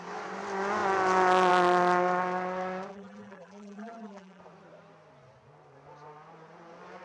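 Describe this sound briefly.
Rally car accelerating past at full throttle on a hill-climb stage.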